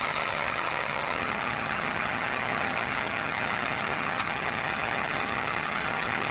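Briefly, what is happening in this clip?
A heavy military truck's diesel engine runs steadily.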